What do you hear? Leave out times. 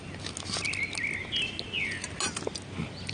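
Steel ladle clinking against an iron wok and steel bowls while curry is served: a few sharp metal clinks.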